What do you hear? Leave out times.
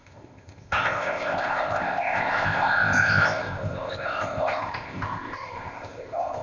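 Indoor basketball game sound: the ball bouncing on the court amid players' and spectators' voices and calls, echoing in the hall.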